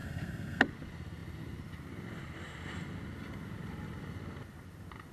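Several ATV engines running steadily as the quads churn through a muddy water hole. A single sharp click sounds about half a second in.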